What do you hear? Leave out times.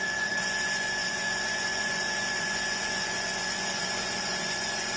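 Pneumatic 4-inch angle grinder running free, a steady high whine at about 7,500 RPM, short of its rated 10,000, that sags slightly as the compressor's air pressure falls.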